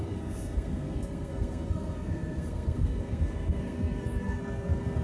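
Airbus A320 cabin noise in flight: a steady low rumble from the engines and airflow, with a constant hum of several steady tones over it.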